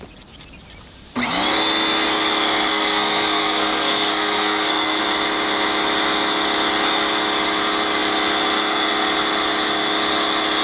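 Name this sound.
pressure washer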